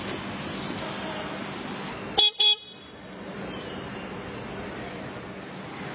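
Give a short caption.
A vehicle horn gives two short toots over steady street and engine noise.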